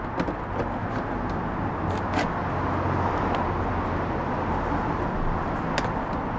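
A few sharp plastic clicks and taps as a plastic front grille is pressed against a car's front bumper to test the fit, the loudest about two seconds in and near the end. A steady hiss of background noise runs underneath.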